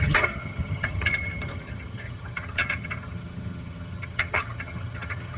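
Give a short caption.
Light metallic clicks and taps of hand tools and small steel parts on a tractor clutch pressure plate as the spring clips and lever pins are worked out.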